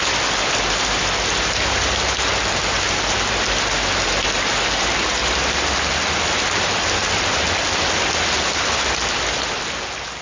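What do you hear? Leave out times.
Thunderstorm soundtrack.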